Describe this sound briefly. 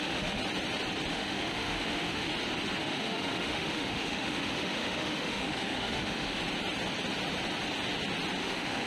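A steady, even rushing noise with no pitch.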